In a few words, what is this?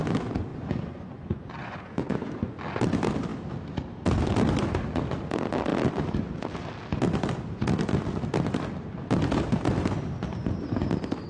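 fireworks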